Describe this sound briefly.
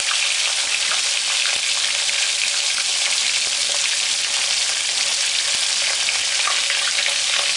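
Whole snapper frying in very hot oil in a pot: a steady sizzle with a few sharper pops now and then.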